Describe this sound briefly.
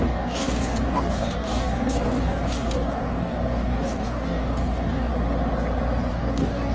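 Steady low hum of an idling engine, with a few faint clicks over it.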